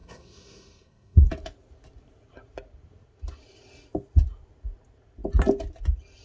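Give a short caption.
A metal spoon clicking and scraping as it packs a mash of softened kibble tightly into a rubber Kong dog toy.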